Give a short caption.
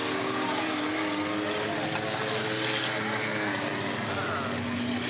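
Several Hornet-class race car engines running together around the short oval, their pitches rising and falling as the cars pass.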